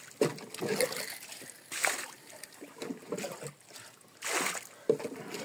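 Water splashing and sloshing in a small rowboat that is leaking, heard as short, irregular splashes a second or so apart, as the water is bailed out over the side.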